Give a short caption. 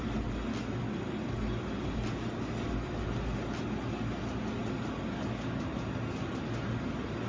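Steady low rumble and hiss of a car running, heard from inside the cabin, with a few faint clicks.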